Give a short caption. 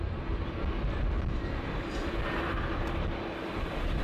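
Jet airliner engines running at taxi idle: a steady low rumble with a faint steady hum.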